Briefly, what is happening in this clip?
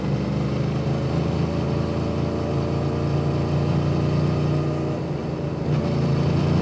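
Yamaha MT-10's crossplane inline-four engine under way on the road.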